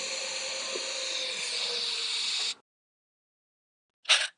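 A steady TIG welding arc on straight DC with no pulsing, fusion-welding thin stainless steel at 60 amps: an even hiss with a steady whine that cuts off suddenly a little under three seconds in. A few short clicks follow near the end.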